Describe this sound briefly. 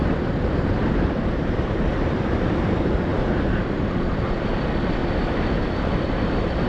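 Steady wind rushing over the microphone of a motorcycle at cruising speed, with the Suzuki Volty's air-cooled 250 cc single-cylinder engine running underneath.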